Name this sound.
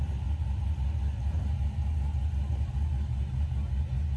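car engine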